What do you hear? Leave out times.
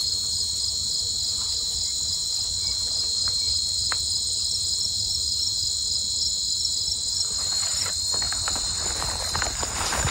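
Crickets and other meadow insects singing steadily.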